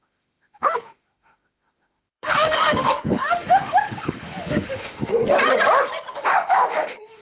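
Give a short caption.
A dog barking at a chicken in short, irregular groups of barks with pauses between.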